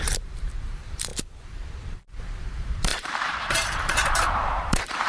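Glock-style pistol: a few small clicks as the magazine is seated, then two shots about two seconds apart.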